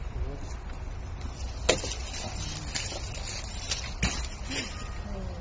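Olive branches and leaves rustling and cracking as they are pulled and cut during pruning, several sharp cracks starting about one and a half seconds in.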